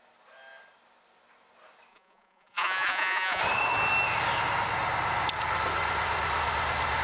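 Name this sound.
motorcycle engine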